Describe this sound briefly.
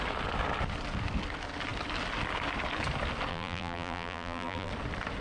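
Mountain bike ride heard from a bike-mounted camera: wind rushing over the microphone and tyres rolling on a gravel road.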